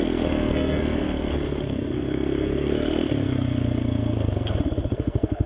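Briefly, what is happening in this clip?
Kawasaki KLR 650's single-cylinder engine running under way.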